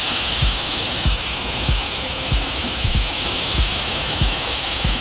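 Shredded Oaxaca and cheddar cheese sizzling on a hot comal as more is sprinkled on, a steady, even hiss.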